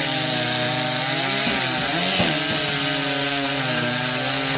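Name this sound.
chainsaw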